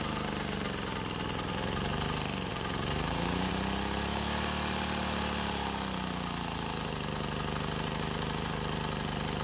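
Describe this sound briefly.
Petrol generator's single-cylinder engine running.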